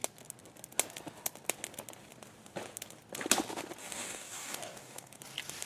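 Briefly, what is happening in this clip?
Small wood campfire crackling, with irregular sharp snaps and pops.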